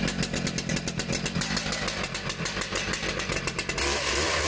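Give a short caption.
Stihl MS 881 chainsaw, a large single-cylinder two-stroke with a 120 cm bar, idling steadily as it warms up after a cold start.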